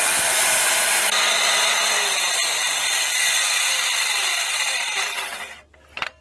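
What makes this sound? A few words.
circular saw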